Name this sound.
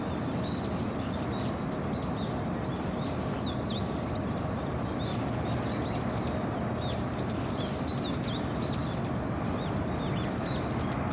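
birds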